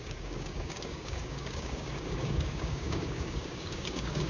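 Heavy rain falling on a car's roof and windscreen, heard from inside the car: a steady dense patter with a low rumble beneath it.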